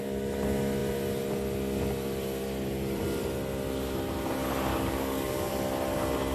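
Outboard motor of a small open fishing boat running steadily at speed, with the rush of spray along the hull.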